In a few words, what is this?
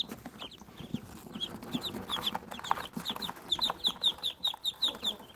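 duckling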